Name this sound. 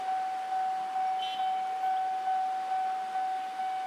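level crossing bell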